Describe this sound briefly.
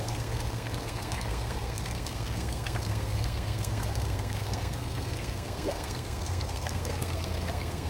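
Water from a small rock waterfall splashing steadily into a garden goldfish pond, with a steady low rumble beneath it.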